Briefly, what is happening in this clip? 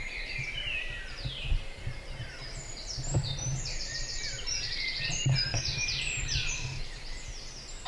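Dawn chorus of many songbirds calling over one another in a springtime woodland.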